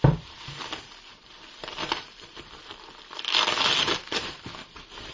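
Bubble wrap and a plastic bag crinkling and rustling as they are pulled and crumpled off a packaged device. There is a single thump about a third of half a second in, and the crinkling is loudest a little past halfway.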